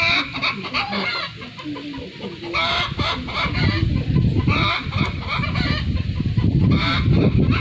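Short, high-pitched animal calls that bend in pitch, repeated in small clusters every second or two. Under them, in the second half, is a low noisy rumble.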